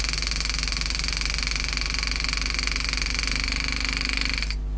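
Homemade hand engraving machine's pneumatic handpiece driving a 98° carbide graver into 304 stainless steel: a fast, even buzz of strikes that cuts off suddenly near the end, leaving a low hum.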